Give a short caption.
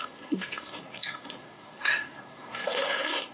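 Close-miked eating.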